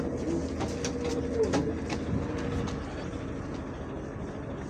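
City bus engine idling at its last stop, a steady hum with scattered clicks and knocks as a passenger gets off. About three seconds in the hum drops and one of its tones stops.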